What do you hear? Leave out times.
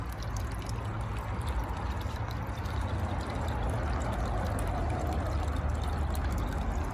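Water pouring and trickling steadily from a pipe outlet into a fish pond.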